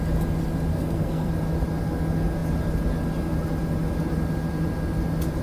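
Jet airliner cabin noise while the plane rolls along the ground after landing: the engines' steady hum over an even low rumble, with a faint steady high whine.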